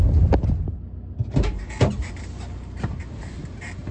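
Low rumble of a small van heard from inside the cab, which stops abruptly about a second in. After that comes a quieter cab with a few light clicks and knocks.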